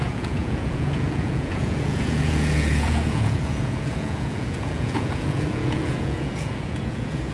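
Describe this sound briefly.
Street traffic.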